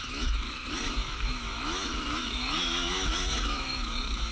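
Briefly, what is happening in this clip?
Enduro dirt bike engine revving up and down as the bike is ridden over a rough, bumpy trail, the pitch rising and falling again and again. Wind buffets the on-bike microphone, and the bike knocks and rattles over bumps.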